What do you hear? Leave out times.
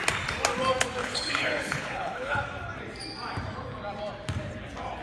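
Basketballs bouncing on a hardwood gym floor during a game, with short sharp thuds, among the overlapping voices of players and spectators in the echoing gym.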